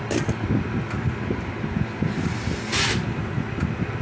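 Hands handling wire leads and small parts on a workbench: scattered low knocks and rubbing, with a short rustle about three seconds in.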